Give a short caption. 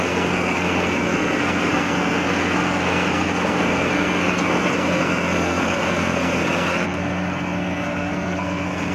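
Mechanical tomato harvester running: a steady engine hum together with the noise of its conveyors and sorting belts.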